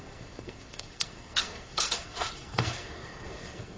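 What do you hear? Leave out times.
Irregular light clicks and taps of a plastic spudger and gloved fingers working at the glued edge of a tablet screen while prying it loose.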